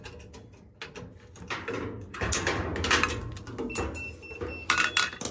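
Irregular clicks, snips and rattles of hand tools and wiring: side cutters snipping the ground wires at a burnt-out light switch and the switch being worked loose, over a faint steady hum.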